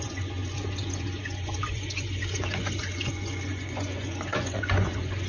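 Aquarium filter running: a steady trickle of water falling into the tank over a constant low hum. Near the end come two sharp knocks.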